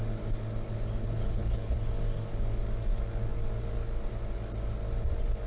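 Boat's outboard motor running steadily at slow trolling speed: a continuous low hum over an unsteady low rumble.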